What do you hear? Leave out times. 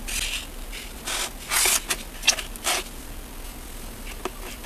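Kinetic sand being pressed, crumbled and scraped off plastic sand molds by hand: a continuous run of soft crunching and scraping rustles, with an occasional sharp tick.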